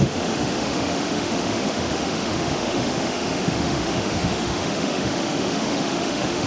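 Steady rushing noise with wind buffeting the microphone in uneven low gusts.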